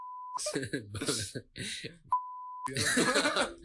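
Two censor bleeps, each a steady half-second tone, one at the start and one just past two seconds in, laid over a bleeped-out remark. Laughter runs between and after them.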